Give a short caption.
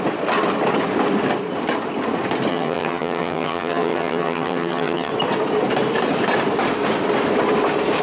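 Passenger train cars rolling past close by, wheels clattering over the rail joints.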